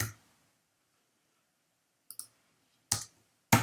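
Computer keyboard keystrokes: a few separate sharp clicks, one at the start, a faint one a little past halfway, and two louder ones near the end.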